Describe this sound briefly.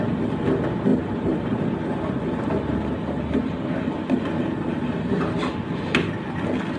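Steady rushing rumble of a lit gas stove burner under a stainless steel pot of corn soup.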